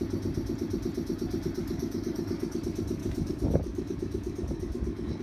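A JR 719 series electric train standing at the platform, with its underfloor air compressor running in a steady, rapid chugging pulse. A single short thump comes about three and a half seconds in.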